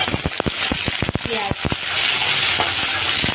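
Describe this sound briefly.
Chopped onions sizzling in hot oil in a kadhai, with the sharp clacks of a metal spatula stirring against the pan.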